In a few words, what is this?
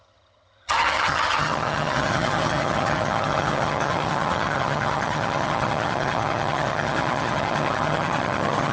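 motorcycle engine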